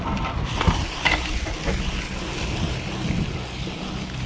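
Wind buffeting the microphone of a chest-mounted action camera on a moving bicycle, a steady low rumble.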